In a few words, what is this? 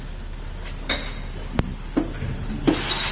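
metal clinks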